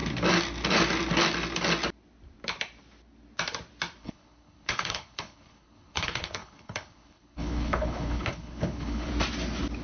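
Selector knobs and lever switches on a Hickok tube tester clicking into their detents as it is set up for a tube test: a quick run of clicks, then single clicks and short clusters. About three-quarters of the way through, a steady low hum sets in as the tester is switched on.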